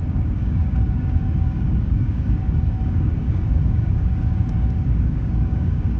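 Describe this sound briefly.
Cabin noise of a Boeing 747-8 rolling on the ground, heard from a window seat on the upper deck. A loud, steady low rumble from the wheels and airframe runs under a steady high whine from its GEnx engines.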